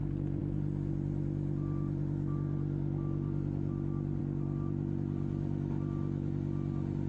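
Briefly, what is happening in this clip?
Trackless MT6 tractor's diesel engine running with its snowblower.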